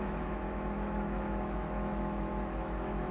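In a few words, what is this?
heavy machinery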